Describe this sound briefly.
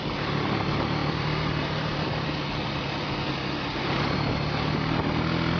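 KTM Duke 250's single-cylinder engine running under way.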